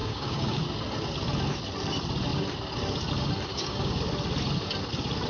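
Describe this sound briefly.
John Deere tractor's diesel engine running steadily under load while it pulls a rear-mounted tine cultivator through dry soil.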